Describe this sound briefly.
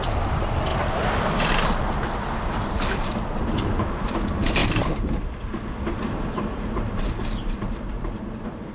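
Riding noise from a moving bicycle: low wind rumble on the microphone and tyre noise on the pavement.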